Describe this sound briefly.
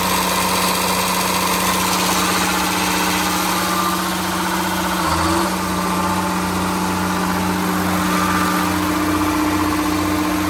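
Detroit Diesel 6-71 two-stroke inline-six diesel engine on an industrial power unit running steadily.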